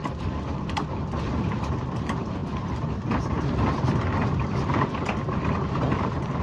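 Wheels of a wire luggage trolley loaded with bags rolling over concrete pavement: a steady rumble with many small rattles and clatters.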